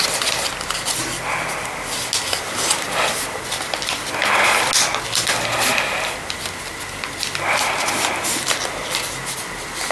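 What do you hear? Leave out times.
A sheet of paper being folded and creased by hand into a paper airplane.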